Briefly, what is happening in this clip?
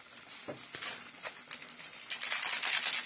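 Pot of instant jjajang noodles (Jjapagetti) boiling on a gas burner: a steady hiss with occasional pops.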